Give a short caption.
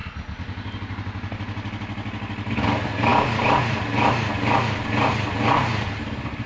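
A Kawasaki Vulcan S 650's parallel-twin engine, breathing through an aftermarket Arrow Rebel exhaust, fires up and idles with a deep, even pulse.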